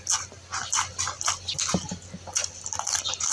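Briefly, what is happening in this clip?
Chewing noodles and crisp cucumber, close-miked.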